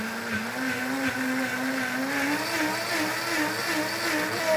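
Countertop blender running under load, puréeing rehydrated dried chiles with their soaking liquid into a smooth sauce; the motor's hum wavers a little in pitch. Near the end it is switched off and its pitch falls as the motor winds down.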